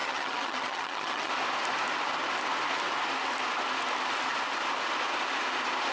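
Steady rush of flowing river water, with a few faint high ticks partway through.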